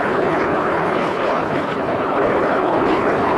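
Steady rushing noise of a Boeing 747's four jet engines on approach to land, swelling slightly about two and a half seconds in.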